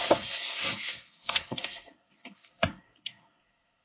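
Rustling and crinkling of a plastic drop sheet, then a few separate light clicks and knocks as small objects are picked up and set down on it, cutting off suddenly near the end.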